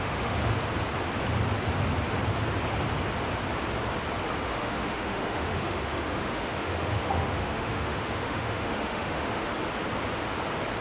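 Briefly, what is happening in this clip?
Shallow river running over rocks: a steady rushing hiss of water, with low rumbles coming and going.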